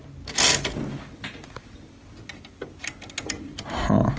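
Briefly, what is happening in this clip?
Light clicks, taps and rubbing of metal parts as a 1952 Rooy portable typewriter is handled.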